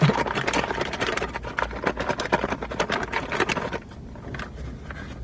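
A closed bag holding a sauced chicken patty being shaken hard, rustling and crinkling rapidly; the shaking stops about four seconds in, leaving only a few quieter rustles.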